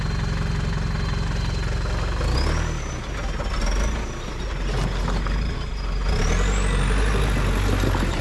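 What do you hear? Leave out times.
Mahindra Thar's engine running in low gear while crawling over boulders, its revs rising and easing off again and again. A thin high whine rises and falls in pitch along with it.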